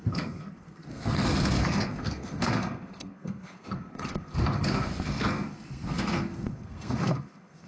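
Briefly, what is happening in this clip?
Logs being pulled off a metal trailer bed: rough wood scraping and sliding along the metal.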